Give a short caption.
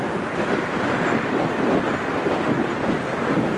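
Airbus A330's jet engines at takeoff thrust, heard from across the airfield as a steady rough rumble while the airliner rolls and lifts off, with strong gusty wind rushing over the microphone.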